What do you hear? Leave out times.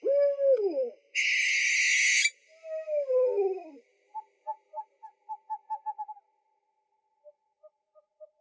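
Owl calls.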